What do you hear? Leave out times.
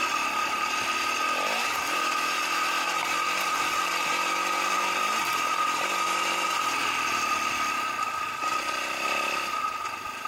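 Dirt bike engine running while the bike is ridden along a trail, its pitch rising and falling as the throttle opens and closes, over a steady high whine.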